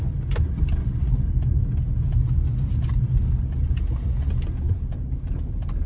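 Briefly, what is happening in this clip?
A car's low, steady rumble of engine and tyres heard from inside the cabin as it rolls slowly into a parking lot, with a few scattered light clicks.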